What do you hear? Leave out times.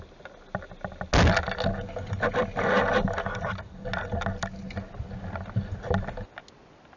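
Rubber-band speargun fired underwater.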